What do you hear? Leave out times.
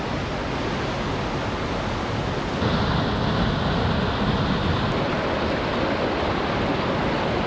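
Fast mountain river water rushing and cascading over limestone rocks in a narrow gorge: a loud, steady whitewater rush, with several sudden shifts in level and tone.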